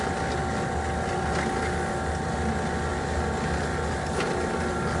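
Skil benchtop drill press motor running steadily with an even whine of several tones, as the bit is fed down to drill a pilot hole in a thin aluminium panel. A couple of faint clicks occur about one and a half and four seconds in.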